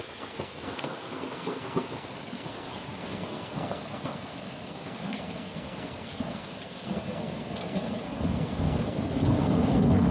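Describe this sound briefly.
Thunderstorm: rain falling steadily.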